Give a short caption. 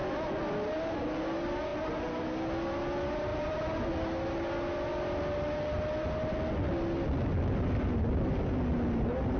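Ford-Cosworth DFV V8 of a 1974 Hesketh 308 Formula One car, heard from the cockpit at racing speed.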